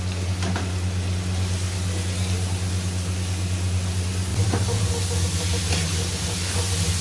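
Masala sizzling in a metal kadhai as boiled fenugreek seeds are tipped in, then a metal spatula scraping and knocking against the pan as the mixture is stirred, from about halfway through. A steady low hum runs underneath.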